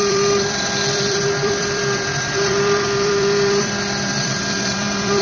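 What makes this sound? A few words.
CNC router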